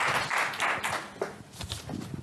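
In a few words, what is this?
applause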